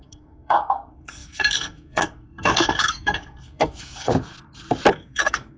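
Kitchen dishes and utensils clinking and clattering: a quick run of about ten sharp clinks and knocks, some ringing briefly.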